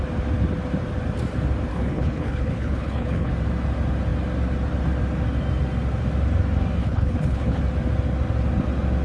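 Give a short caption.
Amphibious rescue boat's engine running steadily as a low drone while its wheel legs move and lift the hull.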